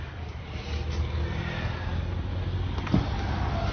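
Steady low mechanical rumble and hum, with one sharp click about three seconds in.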